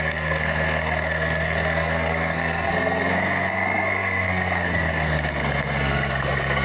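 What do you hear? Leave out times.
Maverick flying car's rear-mounted engine running as it drives on the road. Its pitch drops and rises several times as it changes speed.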